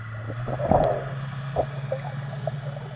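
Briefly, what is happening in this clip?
Underwater sound picked up by a submerged camera.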